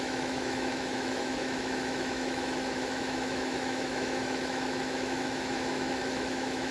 Sound effects > Other mechanisms, engines, machines
COMAv-Samsung Galaxy Smartphone, CU Seerite 6X6 Opaque Projector, Start, Run, Stop Nicholas Judy TDC
A Seerite 6X6 Opaque projector turning on, running and turning off.
projector, stop, seerite-6x6-opaque, start, turn-on, turn-off, Phone-recording, run